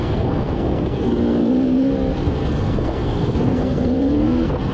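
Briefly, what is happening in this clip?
Dirt bike engine under way on a rough trail, its note repeatedly climbing and dropping as the rider works the throttle and shifts, over a steady rushing noise.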